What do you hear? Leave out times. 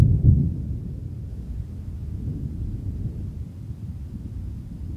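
Rolling thunder.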